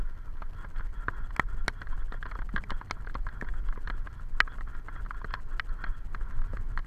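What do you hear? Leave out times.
Noise of a bicycle ride on a wet road in the rain, picked up by the rider's camera: a steady low rumble with many irregular sharp taps and clicks.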